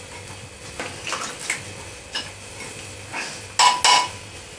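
A mixing bowl and kitchen utensils clinking and knocking lightly on the counter as egg whites are put into the bowl, with two sharper clinks near the end.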